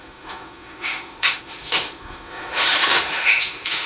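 Soft rustling and crinkling of paper backing being handled and peeled off a double-sided rug gripper sticker, in several short scratchy strokes, the loudest about three seconds in.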